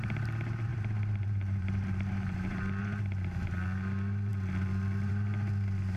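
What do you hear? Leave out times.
Racing kart engine heard from on board, running hard at race speed.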